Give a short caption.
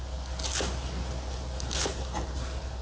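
Knife chopping scallion leaves on a wooden cutting board.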